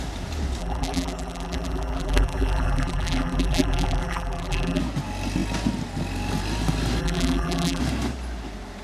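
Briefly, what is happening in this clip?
Rock-crawler buggy's engine working under load as it climbs a steep rock ledge, revving up and dropping back again and again.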